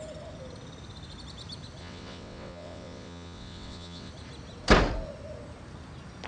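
A heavy wooden door shut with one loud thud about four and a half seconds in. Soft repeated bird calls and faint high chirping go on in the background.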